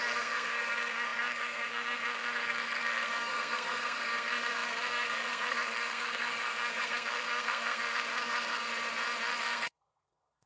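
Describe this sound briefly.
Electric countertop blender running, its motor whining steadily as it purées raw yam, banana, ginger and water into a smoothie.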